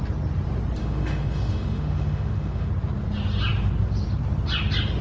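Small birds chirping a few times in the second half, over a steady low rumble. A single sharp knock stands out near the end.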